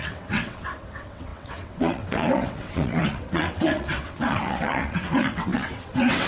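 A husky and a small fluffy dog in rough play, making a run of short vocal noises in quick bursts, with a brief lull about a second in. The sound stops just before the end.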